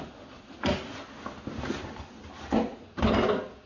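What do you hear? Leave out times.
Canvas bag's elasticated sleeve being pulled and worked onto the leaf vacuum's plastic discharge chute: fabric rustling and rubbing, with a few sharp knocks and snaps.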